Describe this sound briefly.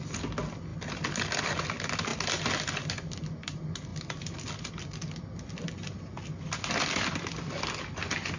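Kitchen prep sounds: a run of quick taps and clicks.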